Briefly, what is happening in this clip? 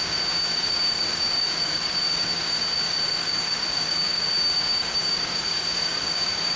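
Steady cabin noise of a Cessna 172 in cruise flight: engine, propeller and airflow as an even loud hiss with a faint low hum and a steady high-pitched whine.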